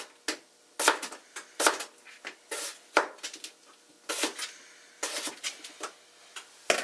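Chef's knife slicing a potato, each stroke ending in a sharp knock of the blade on the cutting board, in an uneven run of two or three cuts a second with short pauses.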